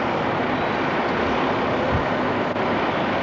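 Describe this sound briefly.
Crane engine running steadily, under a dense rushing noise, while stone pieces are lifted into a truck.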